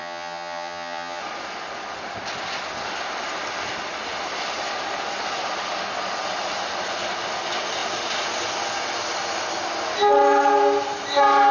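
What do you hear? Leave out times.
KAI CC 206 diesel-electric locomotive running light over the rails with a steady engine and wheel rumble.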